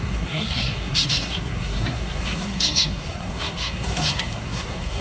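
Caged zebra finches calling: many short, sharp calls in an irregular run, over a steady low background rumble.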